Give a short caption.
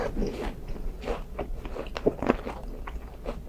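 A person biting and chewing crunchy fried snacks, with a continuous run of crisp crunches.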